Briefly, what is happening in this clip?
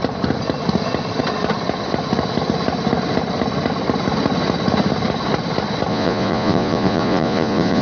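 Railroad motorcar (track speeder) engine running loud as the car rolls along the rails, with an even, rapid popping beat over a steady rumble.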